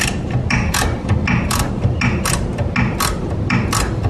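Ratchet wrench clicking as it backs out the 15 mm bolts holding a front wheel hub assembly. The sharp clicks come mostly in pairs, one pair about every three-quarters of a second, with each stroke of the handle.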